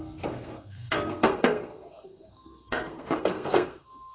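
A metal ladle stirring in a stainless steel kadai of frying mustard seeds, garlic and ginger, scraping and clanking against the pan. The clanks ring and come in two bunches, about a second in and about three seconds in.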